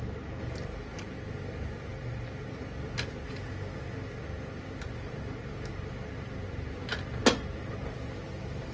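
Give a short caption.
Udon and chicken simmering in a pan of broth on a gas stove: a steady low rumble of burner and bubbling liquid.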